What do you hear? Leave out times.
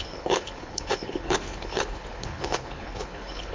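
A person chewing a mouthful of rice and stir-fried vegetables close to the microphone.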